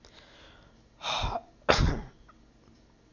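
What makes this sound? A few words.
sneeze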